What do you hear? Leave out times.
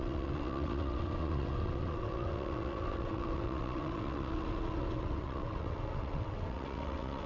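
Motorcycle engine running while under way, heard from the bike with wind and road rush.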